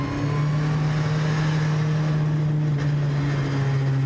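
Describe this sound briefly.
Škoda Fabia R5 Evo rally car's turbocharged 1.6-litre four-cylinder engine at speed, heard from inside the cabin.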